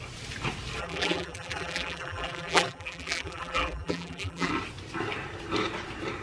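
Close-up chewing and lip-smacking of fast food, wet mouth noises in short irregular bursts, with one sharp click about two and a half seconds in.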